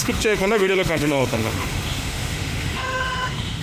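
Road traffic passing, with a single short vehicle horn toot, one steady tone about half a second long, about three seconds in.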